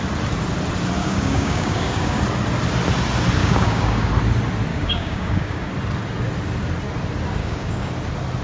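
City street traffic: car engines and tyres in a steady rumble.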